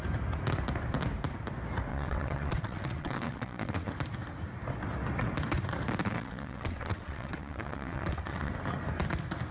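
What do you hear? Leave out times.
Large aerial fireworks display: a continuous barrage of shell bursts, many sharp cracks and booms in rapid succession over a steady low rumble.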